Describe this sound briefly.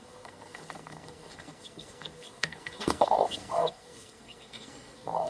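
Broody hen clucking defensively over her newly hatched chicks at a hand reaching into the nest.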